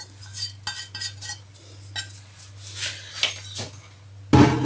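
Light clinks and taps of a cut-glass dish against a plastic mixing bowl as the last of the ground spices are shaken out. About four and a half seconds in comes a louder clatter of dishes being handled.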